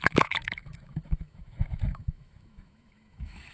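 Water splashing against a camera as it goes under the lake surface, a quick run of sharp splashes, then muffled underwater gurgling with a few dull thumps.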